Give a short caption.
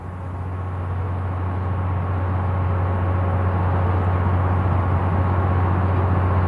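Boat engine droning low and steady.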